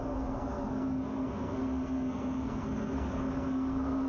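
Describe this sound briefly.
F-16 cockpit noise in flight: a steady jet engine and airflow rumble with a constant hum, during a steep banked turn.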